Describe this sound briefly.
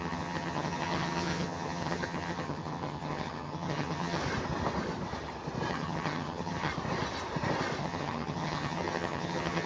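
Passenger coaches of an Indian Railways express passing close at speed, with a fast, loud clatter of wheels over the rail joints.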